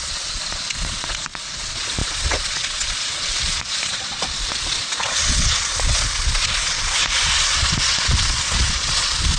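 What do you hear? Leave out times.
Bacon, onion and carrot sizzling in a frying pan over a wood campfire, a steady hiss broken by many sharp pops, with a knife stirring and scraping the pan.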